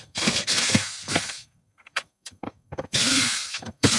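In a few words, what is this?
power driver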